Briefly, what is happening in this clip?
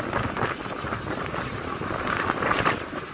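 Wind buffeting the microphone from a moving vehicle, with an uneven rush and low rumble of road and engine noise.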